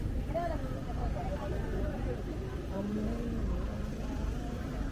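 Chatter of people walking in a procession, scattered voices talking over each other, with a steady low rumble underneath.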